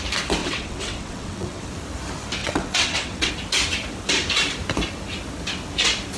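Paper baseball cards being slid and flipped one after another in the hands: faint, short swishes and clicks of card stock at an uneven pace, bunched together in places.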